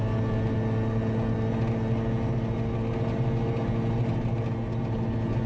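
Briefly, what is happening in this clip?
Piaggio Ape 50 three-wheeler's small single-cylinder two-stroke engine running under way at a steady speed, heard from inside the cab.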